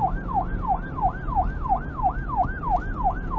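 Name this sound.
siren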